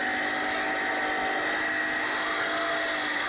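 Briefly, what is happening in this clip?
Four-stroke ATV engine running loud and steady under throttle while the quad is driven at speed, its pitch holding fairly level with small shifts now and then.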